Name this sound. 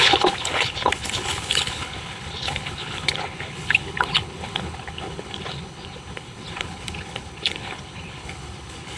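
water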